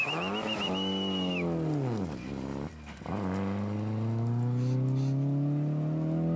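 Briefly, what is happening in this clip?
Alfa Romeo 155 rally car taking a tight bend at speed.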